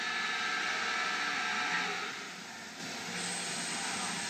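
CNC machine tool running: a loud, steady whir and hiss with high whining tones. It eases off about two seconds in, then picks back up with a high whine.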